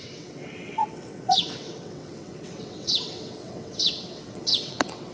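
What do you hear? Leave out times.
A bird calling over and over with short, high, falling chirps.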